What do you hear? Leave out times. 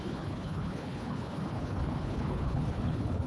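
Steady outdoor ambience.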